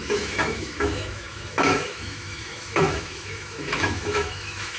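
Spatula stirring in a frying pan, knocking against the pan a few times with short, sharp clacks, the loudest about two seconds in and another about a second later.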